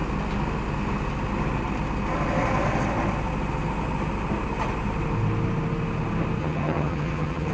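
JCB backhoe loader's diesel engine running steadily as the backhoe digs, growing louder for about a second midway, with a few faint knocks.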